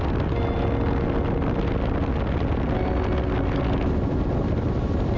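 Outboard motor of a center-console boat running at cruising speed, under heavy wind noise on the microphone from the boat's speed.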